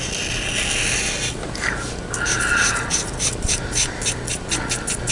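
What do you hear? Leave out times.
Paint marker nib drawing on wax paper with a faint scratching.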